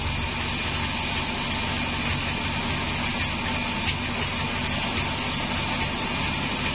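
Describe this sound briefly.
Sawmill band saw running steadily while ripping long hardwood boards: a constant machine hum with a thin high whine and the hiss of the blade through the wood.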